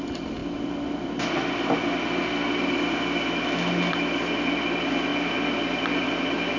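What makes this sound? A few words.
machine hum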